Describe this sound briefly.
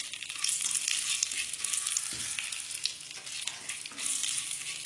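Cumin seeds and a bay leaf sizzling in hot ghee in a pan while being stirred with a spatula, with a few sharp clicks; this is the whole-spice tempering frying.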